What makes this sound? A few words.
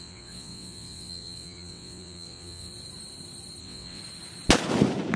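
firecracker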